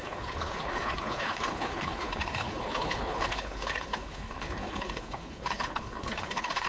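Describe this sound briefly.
Bird electric scooter ridden over brick paving: a steady rumble with constant clattering and rattling as the small wheels run over the joints, and a steady whine.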